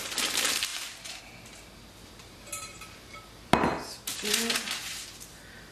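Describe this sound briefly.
Parchment paper rustling and crinkling in several bursts.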